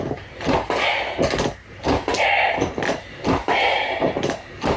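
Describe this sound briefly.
Rowing strokes on a handle-operated home rowing exercise device.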